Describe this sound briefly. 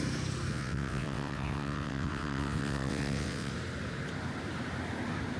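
Road traffic: engines of passing vehicles running.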